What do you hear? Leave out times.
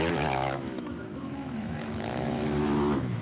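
Motocross dirt bike engines revving on the track, their pitch rising and falling as the riders throttle up and ease off.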